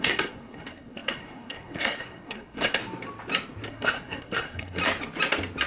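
Plastic udder of an IMC Toys La Vaca Loca milking-cow game being pulled over and over, giving an irregular run of sharp plastic clicks. This is the reset step, pulling the udders until the cow's eyes pop out.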